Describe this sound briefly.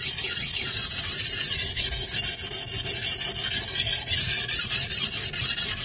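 Sharpening stone on the guide rod of a Sytools Beast guided knife sharpener rasping along the steel edge of a chef's knife, in rapid scraping strokes. The strokes come in long runs with two pauses, where the knife clamp is turned over to the other side and a few clicks and a knock are heard.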